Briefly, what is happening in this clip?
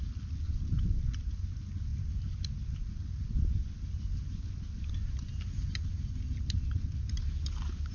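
Two people eating grilled fish with chopsticks: scattered faint clicks and chewing over a steady low rumble.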